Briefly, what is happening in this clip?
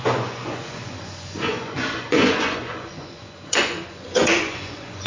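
Metal-framed casement window being unlatched and pushed open: about five sharp metallic knocks and clicks from the latch and frame.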